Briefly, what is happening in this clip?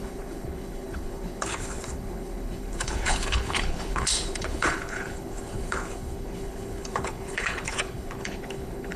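Irregular light clicks and taps of plastic and small parts as the gauge needles of a Chevrolet Silverado instrument cluster are turned by hand for a rough pre-setting, over a faint steady hum.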